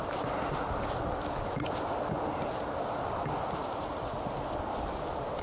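Steady outdoor background hiss with a faint low hum, broken by three sharp clicks about two seconds apart.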